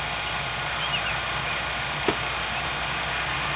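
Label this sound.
train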